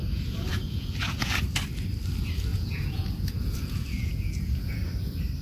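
Outdoor ambience with a steady low rumble and faint high chirps, broken by a few crackling taps of steps on dry ground and leaves between one and two seconds in.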